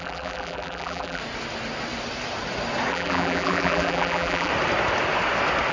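G scale model freight train rolling along its track, a steady rolling noise of wheels on the rails that grows louder about three seconds in as the cars pass close by.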